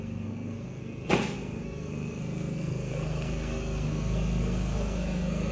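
A motor vehicle engine running steadily, growing louder about two and a half seconds in, with a single sharp knock a little under one and a half seconds in.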